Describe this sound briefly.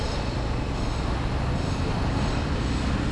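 Steady low rumble and noise of a moving vehicle, heard while riding in it.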